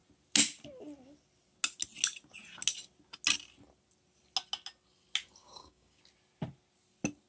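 Metal spoon clinking and scraping against a small glass jar: about a dozen sharp, irregular clinks, some ringing briefly.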